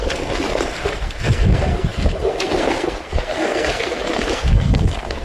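Shallow lake water sloshing and splashing around a landing net that holds a trout, with a few low gusts of wind on the microphone.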